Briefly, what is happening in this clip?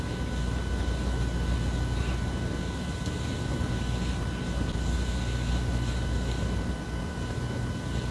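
Steady low hum of a running ventilation unit.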